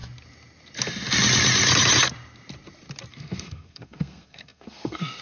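Cordless impact driver with a T20 bit running for about a second and a half, backing out a trim-panel screw. Small clicks and rattles follow.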